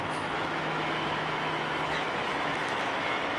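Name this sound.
truck engine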